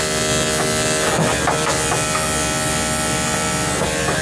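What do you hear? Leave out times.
Electric dog-grooming clippers running with a steady buzzing hum.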